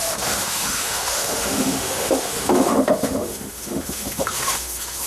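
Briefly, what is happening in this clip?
Kitchen tap running steadily onto a nonstick frying pan in a stainless steel sink as the pan is rinsed and scrubbed by hand. A few sharp knocks come as the pan is handled and turned over in the sink.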